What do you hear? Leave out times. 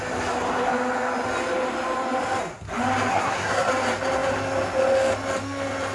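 Electric immersion hand blender switched on and running in a bowl of egg mixture, with a steady motor hum.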